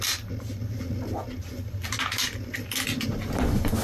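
Handling noise of two pistols being picked up and held together: a few scattered clicks and knocks, the loudest a little before the end.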